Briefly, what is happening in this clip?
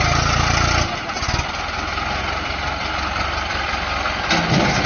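Mahindra Arjun 555 DI tractor diesel engines running under heavy load as one tractor tows the other out of deep mud.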